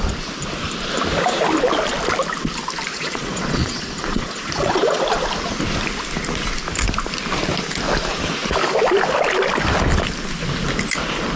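River water running and splashing, with a few light knocks and one sharp click near the end.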